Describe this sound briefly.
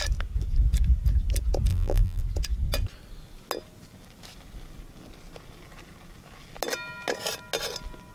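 A perforated metal ladle clinking and scraping against a metal wok in a series of irregular strikes.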